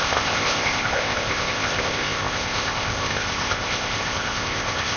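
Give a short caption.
Atlas metal lathe running with its chuck spinning while the cutting tool takes a cut of about twenty thousandths in the workpiece: a steady machine hum with cutting noise.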